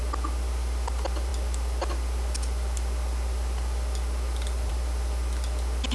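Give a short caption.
Scattered computer mouse clicks and keyboard key presses, a dozen or so single clicks with gaps between them, over a steady low electrical hum.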